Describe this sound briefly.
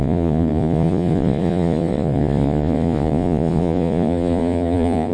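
Off-road dirt bike engine running hard, its pitch rising and falling all the way through as the throttle is opened and closed.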